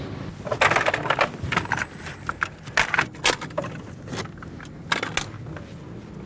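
Hands rummaging through a car's glove compartment: papers crinkling and small objects clicking and clattering in irregular bursts from about half a second in until about five and a half seconds in.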